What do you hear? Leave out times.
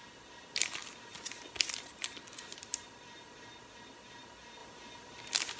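Plastic outer sleeve of a vinyl LP crinkling as the record is handled and turned over.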